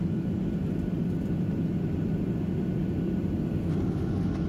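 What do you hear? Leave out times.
Steady cabin noise of a Ryanair Boeing 737-800 in descent, heard from a window seat over the wing: engine and airflow rumble.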